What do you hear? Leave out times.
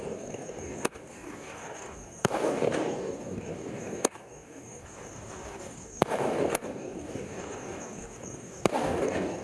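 An Ajanta 12-shot sky shot, a multi-shot aerial firework, firing its shots one after another.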